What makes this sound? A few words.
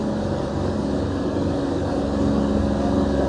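boat engine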